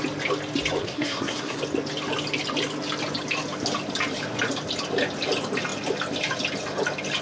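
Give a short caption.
Water trickling and dripping steadily in an aquarium, a continuous patter of small splashes, with a faint steady hum underneath.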